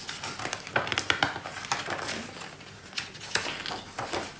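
Paper pages of a large picture book being turned by hand: a series of short rustles and flaps.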